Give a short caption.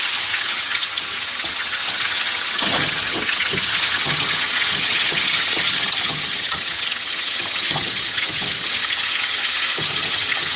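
Fava beans frying in a pan with a steady high sizzle, stirred with a wooden spatula that scrapes and knocks against the pan now and then.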